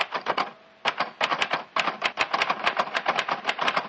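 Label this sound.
typewriter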